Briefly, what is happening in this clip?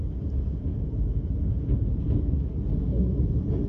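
Class 455 electric multiple unit moving off slowly, heard from inside its rear cab: a steady low rumble with a few sharp clicks.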